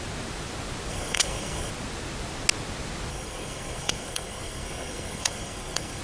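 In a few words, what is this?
clicks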